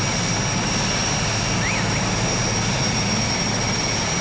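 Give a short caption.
Military transport helicopter running close by: steady rotor and engine noise with a high, steady turbine whine.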